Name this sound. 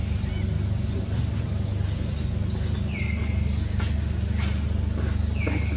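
animal calls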